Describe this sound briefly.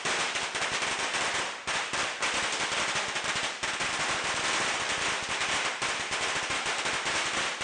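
A 100,000-shot string of Chinese firecrackers going off: a loud, unbroken, rapid crackle of bangs with no pause.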